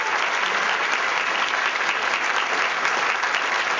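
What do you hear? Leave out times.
A large audience applauding.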